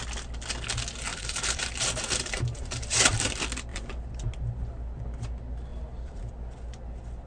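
Trading cards and card-pack wrappers being handled: a fast run of dry crackles and rustling clicks for about four and a half seconds, loudest about three seconds in, then a few lighter clicks over a steady low hum.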